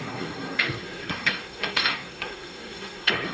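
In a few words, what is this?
mine cage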